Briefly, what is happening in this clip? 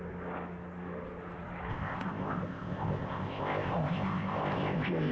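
Propeller-driven aircraft flying past.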